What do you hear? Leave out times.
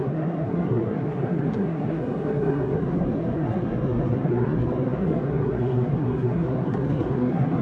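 Steady engine and tyre road noise heard from inside a moving car's cabin.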